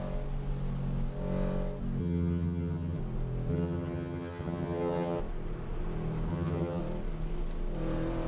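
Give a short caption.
Toyota GT86's flat-four boxer engine heard from inside the cabin, driven hard on track. Its note climbs repeatedly under acceleration and drops back at gear changes and when slowing for corners.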